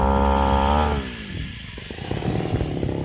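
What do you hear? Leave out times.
Small engine of a backpack brush-cutter-style rice harvester running.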